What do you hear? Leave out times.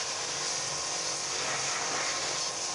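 Small plunger-pump pressure washer spraying a jet of water onto a motorcycle engine: a steady hiss over the pump's hum.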